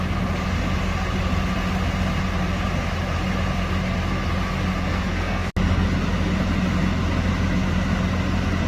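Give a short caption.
A heavy vehicle's engine running steadily with a low, constant hum.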